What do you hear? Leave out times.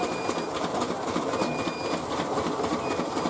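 Poha (flattened rice) machine running: steady rapid clattering as its rotating pan and pressing head flatten paddy.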